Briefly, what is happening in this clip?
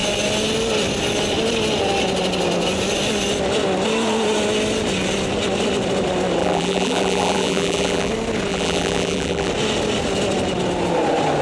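Go-kart engine running hard on track.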